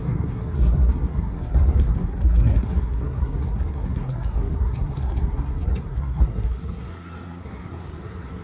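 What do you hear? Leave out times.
Box Chevy Caprice driving, its engine and tyre rumble heard through an open window, with irregular gusts of wind noise on the microphone.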